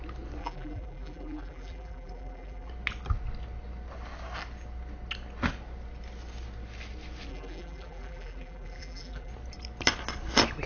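Close-up chewing and mouth sounds of a person eating soft curry chicken and steamed purple cabbage. A quick cluster of sharp clicks and scrapes near the end, as a metal fork scoops food off a paper plate, is the loudest sound.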